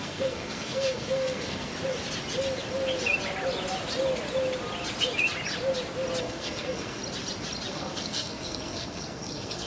Oases SN
Atmo in Al Ain oases. very quiet atmosphre with birds and pigeon, UAE
pigeons, ambient, Al, morning, quiet, birds, Ain, Atmo, field-recording, atmosphre, UAE, oases